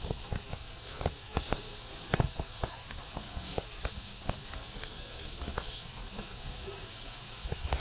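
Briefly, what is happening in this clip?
Holstein calves moving in wooden pens, making irregular clicks and knocks of hooves and bodies against wood.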